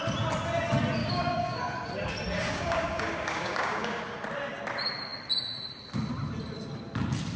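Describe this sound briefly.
Indoor basketball game: a basketball bouncing on the hard court floor, short high squeaks of sneakers, and players' indistinct shouts, all echoing in a large sports hall.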